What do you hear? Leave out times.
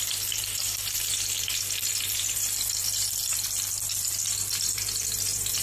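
Sliced onions and chopped garlic sizzling in hot oil in a pan, stirred with a wooden spoon that knocks against the pan a few times. A steady low hum runs underneath.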